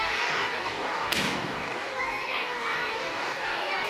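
Many overlapping voices of adults and children chattering in a crowded room, with one sharp knock about a second in.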